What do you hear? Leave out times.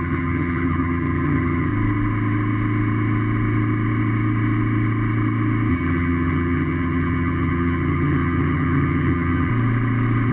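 Honda CB500F's parallel-twin engine running at steady riding revs under a constant rushing noise.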